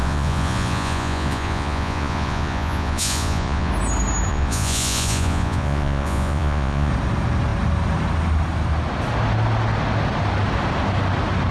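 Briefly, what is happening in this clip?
City transit buses' engines running as the buses move and stand at a busway, a steady low engine sound.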